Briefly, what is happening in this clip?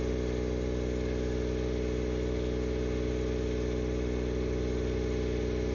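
An engine running steadily.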